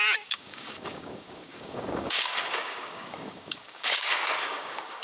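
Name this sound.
duck, shotgun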